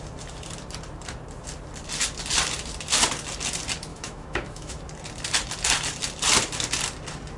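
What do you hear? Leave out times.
Shiny foil trading-card pack wrappers being crinkled and torn open and the cards inside handled, in irregular short bursts of rustling.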